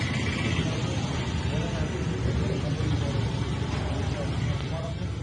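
Steady din of road traffic with faint voices of people nearby, and a brief high-pitched beep just before the end.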